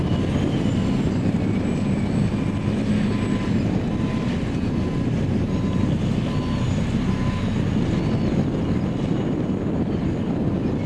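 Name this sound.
scraper engine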